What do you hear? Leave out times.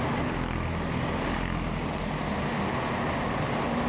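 Go-kart engine noise: Honda 200 cc single-cylinder four-stroke kart engines running at speed, steady and loud.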